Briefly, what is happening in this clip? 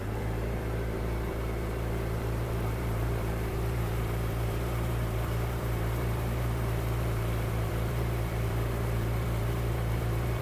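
Vintage boat's engine running steadily under way.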